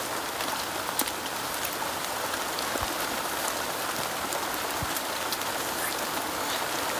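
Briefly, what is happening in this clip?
Steady hissing outdoor noise, much like light rain or running water, with a few faint clicks scattered through it.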